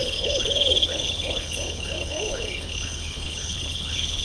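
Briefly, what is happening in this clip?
Night-time woodland chorus of high, steady trilling calls from small animals, repeating throughout.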